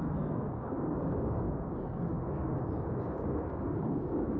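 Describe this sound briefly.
F-35 Lightning II jet in flight.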